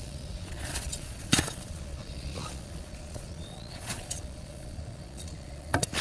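Small clicks and taps from hands working string at a bamboo snare trap, with a sharp click about one and a half seconds in. Near the end come two quick snips of scissors cutting the string. A faint steady hum runs underneath.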